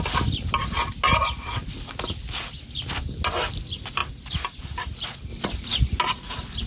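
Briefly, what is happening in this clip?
A metal spoon tapping and scraping on a steel griddle pan as flatbreads are pressed and turned over a crackling wood fire, heard as irregular sharp clicks and taps.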